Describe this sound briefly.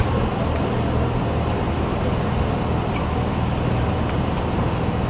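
Steady low rumble of an idling vehicle engine mixed with road traffic noise.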